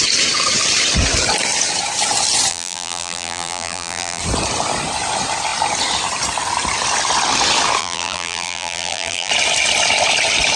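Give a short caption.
Small shallow stream trickling and splashing over rocks, a steady watery hiss, with a few faint knocks.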